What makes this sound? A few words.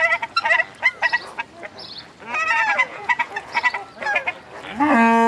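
pig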